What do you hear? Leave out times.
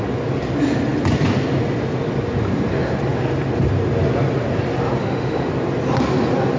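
Basketball bouncing on a concrete court a few times, scattered single thumps over the steady background noise of a large covered gym.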